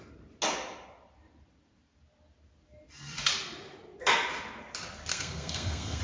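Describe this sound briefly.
Power wheelchair's electric drive humming low in short runs, broken by several sharp knocks and clunks of doors, among them a sliding lift door.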